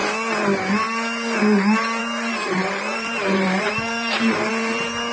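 Hand-held immersion blender running in a stiff mix of flour, eggs and unmelted butter, its motor note dipping briefly about once a second as the blades meet the thick mass.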